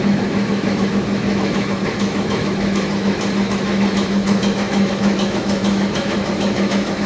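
Homemade magnet-coupled crankshaft machine driven by a small 24 V electric motor, running steadily: a constant hum with faint clicking over it.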